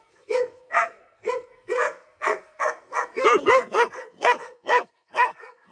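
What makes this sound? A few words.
dog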